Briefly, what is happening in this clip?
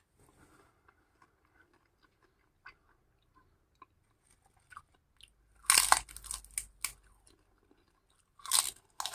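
Close-up chewing of a mouthful of kupat lengko: rice cake with raw cabbage and cucumber, crunching in the mouth. Several sharp, louder crunches stand out.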